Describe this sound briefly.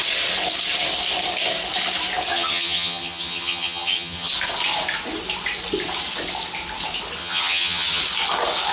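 Shower spray splashing onto sock-covered feet and a tiled shower floor, a steady hiss of running water that swells and eases as the spray moves.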